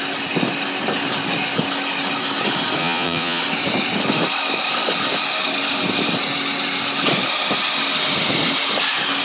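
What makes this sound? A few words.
motor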